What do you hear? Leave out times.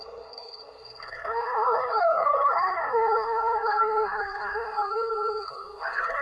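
A chorus of canine howls.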